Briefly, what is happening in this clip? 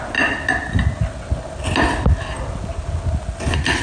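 Kitchen knife cutting an onion on a ceramic plate: irregular clicks and clinks of the blade striking the plate.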